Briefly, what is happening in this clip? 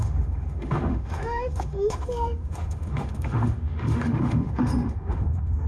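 A toddler's footsteps crunching on gravel and irregular knocks of a plastic toy gas pump and its hose being carried, set down and handled.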